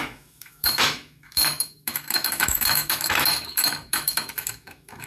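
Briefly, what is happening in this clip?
Small parts of a washing-machine inlet solenoid valve rattling and clinking against a glass jar of muriatic acid as the jar is swirled and handled, in quick runs of clicks with a few short pauses.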